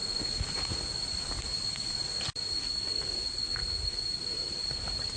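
Steady high-pitched insect chorus with a hiss above it, with a few faint clicks from walking on the trail scattered through it.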